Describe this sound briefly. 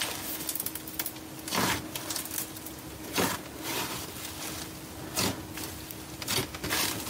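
Fluffy slime, made with instant fake snow, being kneaded and stretched by hand, giving off a faint sizzle of small, irregular crackles and pops.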